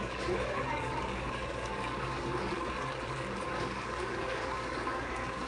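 Ground beef sizzling as it browns in a pot, a steady frying hiss with a low hum underneath.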